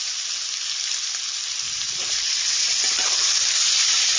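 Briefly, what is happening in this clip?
Raw chicken pieces frying in hot oil in a steel kadai, sizzling steadily, with a long metal spatula scraping and knocking against the pan as they are stirred.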